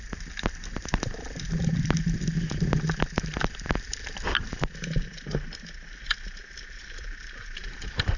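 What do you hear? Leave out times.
Underwater coral-reef ambience picked up by a diving camera: irregular sharp clicks and crackles, typical of snapping shrimp, over a low rumble and a faint steady hum.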